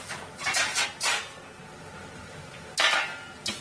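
Kitchenware knocking and clattering: a quick run of knocks in the first second and a half, then a louder clack about three seconds in as a black tray is set down on a stainless steel counter, with a smaller knock just after.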